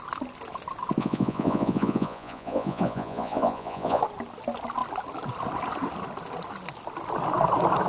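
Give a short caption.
Underwater sound from a camera resting on a shallow coral reef: a continuous wash of moving water and bubbling, dotted with many small crackling clicks.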